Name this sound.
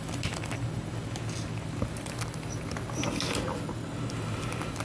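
wire cutters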